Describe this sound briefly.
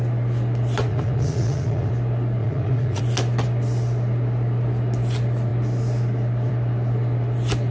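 Tarot cards being handled and dealt onto a table.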